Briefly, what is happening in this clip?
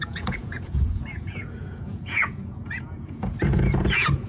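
Young chickens making short clucks and calls, with a few scuffling knocks.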